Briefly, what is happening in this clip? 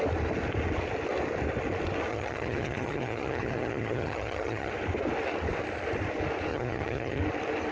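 Wind buffeting the microphone and mountain-bike tyres rumbling over a rough gravel and tarmac road at speed, a steady noise.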